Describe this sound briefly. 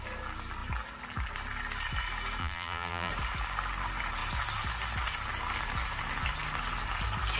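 Masala-coated anchovies (netthili) sizzling and crackling in hot oil on a dosa griddle as pieces are laid in one after another. The frying grows steadily louder as more fish go into the oil.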